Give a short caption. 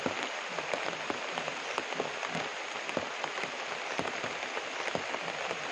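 Heavy rain falling.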